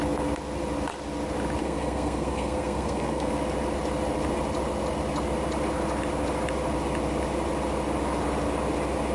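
SM42 diesel shunting locomotive's V8 diesel engine running steadily at a low, even speed with a constant hum. Two sharp clicks stand out about half a second and a second in.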